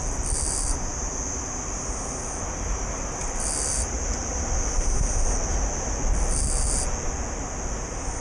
日本, 北海道斜里郡斜里町 - Ohotsuku ocean